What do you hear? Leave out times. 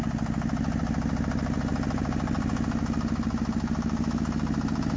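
Truck engine running steadily.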